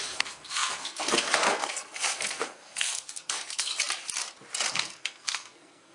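Plastic-and-foil medicine blister packs crinkling and crackling as pills are pressed out and the packets are handled, in a run of irregular bursts that stops about five and a half seconds in.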